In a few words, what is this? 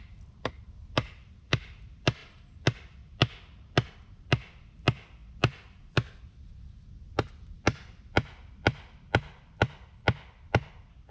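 wood chopping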